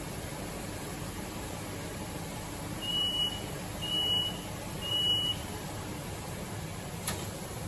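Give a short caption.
Subway train's door-closing warning.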